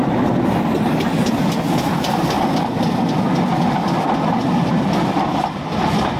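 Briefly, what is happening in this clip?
Steam-hauled passenger train running past close by and pulling away.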